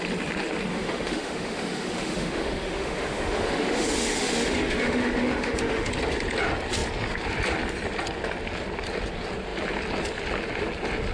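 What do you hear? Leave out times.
Mountain bike being ridden on a dirt trail.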